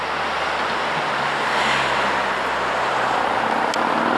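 Eurocopter EC135 helicopter's rotor and turbine noise as it climbs out after take-off, a steady wash that grows gradually louder. A brief sharp click sounds near the end.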